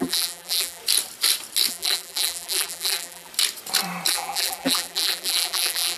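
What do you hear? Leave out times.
Hand-twisted salt and pepper grinder grinding.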